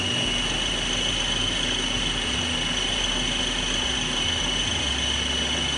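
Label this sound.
food processor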